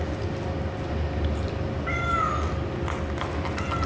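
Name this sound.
dog eating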